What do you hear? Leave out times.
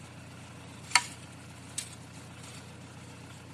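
A spade working in the soil around a hogweed root: a few short, sharp clicks and scrapes of the blade.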